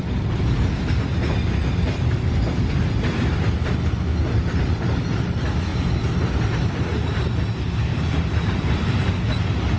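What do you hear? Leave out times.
Long freight train of flatcars rolling past close by: a steady, loud rumble of steel wheels on the rails.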